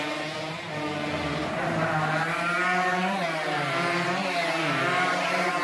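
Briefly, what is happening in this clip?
Racing motorcycle engine revving hard as the bike passes close by. Its pitch climbs and drops several times with the throttle and gear changes.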